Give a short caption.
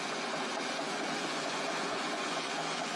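Heavy construction machinery running steadily: an excavator's diesel engine and hydraulics working as it digs and loads soil into a dump truck, with small knocks from the bucket.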